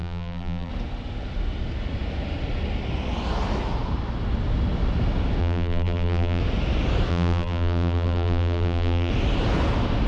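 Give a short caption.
Car on the move and picking up speed.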